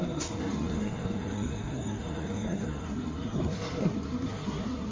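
Crane machinery running with a steady low drone and a constant hum as it hoists a speedboat in slings. A couple of brief clicks come about half a second in and again near four seconds.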